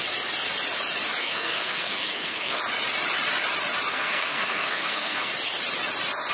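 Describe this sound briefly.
Gravity-feed airbrush spraying yellow paint: a steady hiss of air and paint from the nozzle.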